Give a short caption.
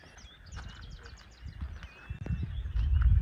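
Small birds chirping in the scrub.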